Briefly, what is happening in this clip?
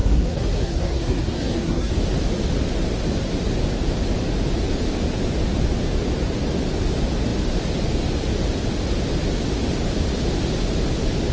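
Water rushing over a dam spillway: a steady, loud noise.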